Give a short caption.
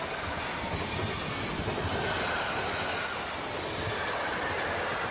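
PKP Intercity EU44 Husarz electric locomotive and its passenger carriages passing at speed, a loud continuous rumble and clatter of wheels on rail.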